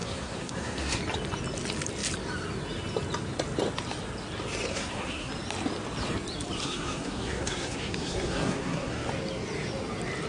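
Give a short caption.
Outdoor rural ambience: a steady low background with birds calling now and then and a few sharp clicks scattered through.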